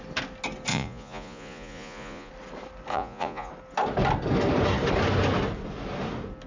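Metal knocks and clicks from a flatbed car trailer's tongue and hitch being worked by hand, then a louder rough rattling scrape lasting about two seconds.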